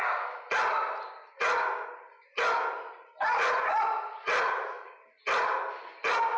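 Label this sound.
dog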